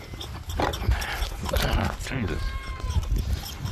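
Goat kids feeding at milk buckets on a metal stand: a few short knocks and mouth sounds at the buckets, and a faint thin tone held for under a second past the middle.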